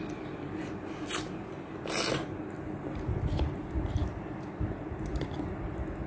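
A young child eating instant noodles: chewing, with a few sharp clicks of a metal spoon against a plastic bowl.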